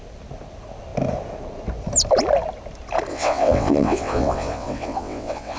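A small hooked bream splashing at the water's surface beside a kayak as a landing net is dipped in and scooped under it. The splashes and sloshes start about half a second in and come irregularly, loudest around one and a half and three and a half seconds in.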